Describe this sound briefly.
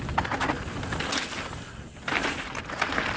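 Evil The Calling full-suspension mountain bike descending a rocky gravel trail at speed: tyres crunching over loose stone, with irregular knocks and clatters from the bike as it hits rocks, over a steady rush of wind.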